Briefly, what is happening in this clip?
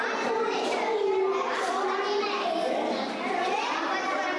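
A roomful of children all talking and calling out at once, a steady overlapping chatter of young voices.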